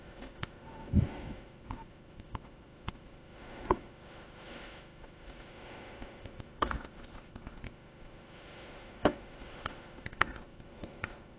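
Thick sour cream poured from a plastic cup into a ceramic bowl, with scattered short clicks of a metal spoon against the bowl.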